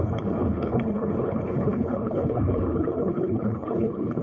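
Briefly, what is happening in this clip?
Steady, dense rumbling water noise with some gurgling.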